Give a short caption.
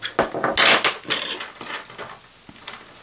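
Stainless steel jubilee watch bracelet being sized: irregular metallic clicks and clinks as a split pin is pushed out with a pin tool in a plastic holder block and the removed links are handled against the wooden table.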